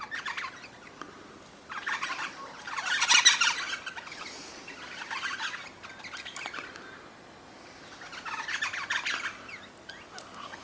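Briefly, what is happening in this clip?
Wild birds calling in repeated bursts of harsh, chattering squawks.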